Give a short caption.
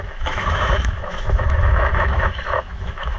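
Sea kayak paddling: the paddle blade dips and pulls through calm sea water, splashing and dripping, while water washes along the hull of a Prijon Seayak 500 LV. A low wind rumble sits on the microphone underneath.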